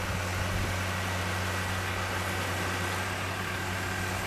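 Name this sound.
construction machinery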